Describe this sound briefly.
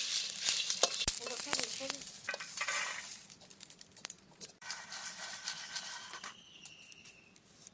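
Metal spatula scraping and stirring whole spices dry-roasting in a metal kadai: rapid rattling clicks of seeds and chillies against the pan over a light sizzle.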